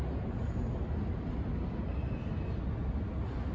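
Steady low rumble of an approaching subway train still out of sight down the tunnel, echoing through the underground station.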